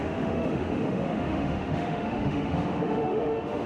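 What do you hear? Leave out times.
Electric local train running through the station, its motors whining in a tone that slowly rises in pitch as it gathers speed, over steady wheel and running noise.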